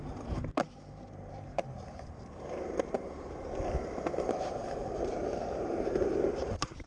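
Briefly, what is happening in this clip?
Skateboard rolling, its wheels running, with sharp clacks of the board striking the ground during a nose manual attempt.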